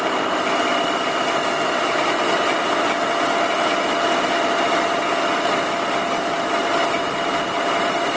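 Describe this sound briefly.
Diesel engine of a Harzkamel narrow-gauge diesel-hydraulic locomotive (HSB class 199.8, rebuilt from a DR V100), idling steadily. Its running carries a steady high whine.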